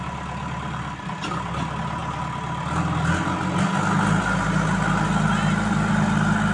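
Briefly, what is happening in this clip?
JCB 3DX backhoe loader's four-cylinder diesel engine running as the loader bucket works, its engine speed stepping up and down.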